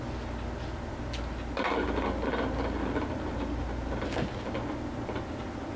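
Kittens playing on carpet: a sudden thump about one and a half seconds in, followed by a second or so of scuffling, then a single sharp click a couple of seconds later, over a steady low hum.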